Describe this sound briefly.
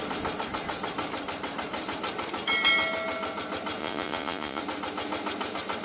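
Small engine running steadily with a fast, even chug.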